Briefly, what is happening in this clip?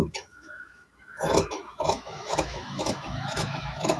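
Large tailor's shears cutting through cloth on a table.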